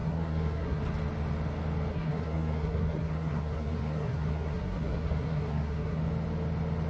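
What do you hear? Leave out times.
A skid-steer loader's diesel engine running steadily as it lifts manure out of a spreader.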